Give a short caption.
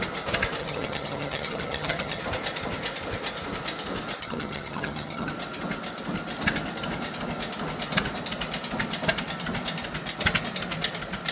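John Deere Model D tractor's two-cylinder engine running with an even, rhythmic firing beat.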